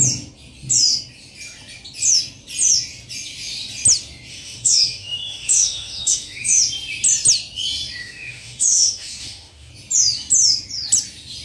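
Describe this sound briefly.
Buxtoni white-eye (pleci) singing, calling out to a rival: quick, high-pitched falling chirps in rapid clusters, broken by busier twittering passages.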